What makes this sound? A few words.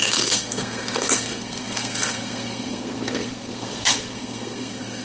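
puri shells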